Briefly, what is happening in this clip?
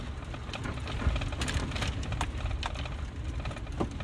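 A 2012 Ford Expedition's 5.4-litre V8 and tyres rumbling low and steady, heard from inside the cabin as it drives slowly off the road in four-wheel drive. Irregular clicks and knocks sound throughout.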